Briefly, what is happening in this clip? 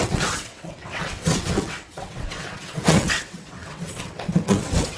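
French bulldog tearing and worrying a large cardboard box with its teeth, in irregular bouts of ripping and crumpling cardboard, with short pauses. The dog snuffles and whines as it works.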